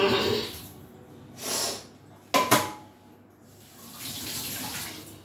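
Water running from a kitchen tap in several spells, with a sharp metallic clink that rings briefly about two and a half seconds in.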